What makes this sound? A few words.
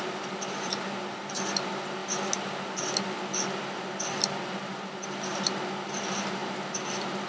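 soldering iron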